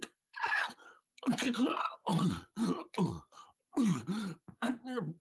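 A man's wordless vocal improvisation into a close microphone: a string of short, guttural voiced bursts with sliding pitch, broken by brief silences, with a breathy hiss about half a second in.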